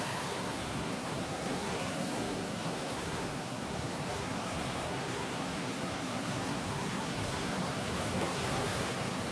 Island - Atmospere of mystical beach 2